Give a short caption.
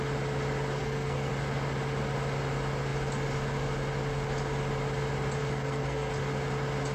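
A steady low hum over an even hiss, with a few faint, separate clicks, like a computer mouse being clicked.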